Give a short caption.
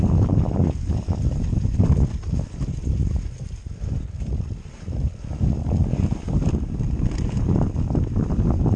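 Mountain bike descending rough dirt singletrack: tyres rolling over dirt and rocks, and the bike rattling and knocking over bumps, with wind buffeting the microphone.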